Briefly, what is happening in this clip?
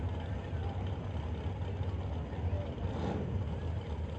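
Drag race car engines idling at the starting line, a steady low rumble.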